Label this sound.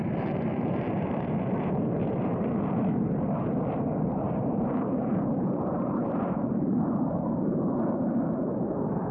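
jet engine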